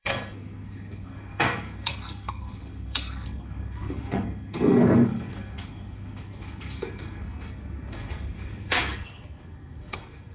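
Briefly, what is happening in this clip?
Metal spoon clinking against a ceramic soup bowl as soup is eaten: several sharp, separate clinks.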